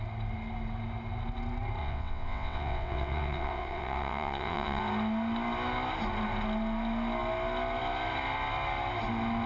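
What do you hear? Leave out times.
Ferrari 458 Challenge's V8 engine heard from inside the cabin at racing speed. The pitch repeatedly climbs and drops back as the car accelerates and changes gear.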